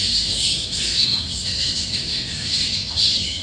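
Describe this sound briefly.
Birds chirping and squawking irregularly over a low steady hum.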